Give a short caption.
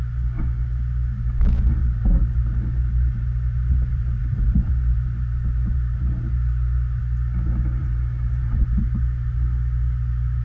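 Steady, muffled low hum and rumble of pond water as picked up by a camera submerged in a koi pond.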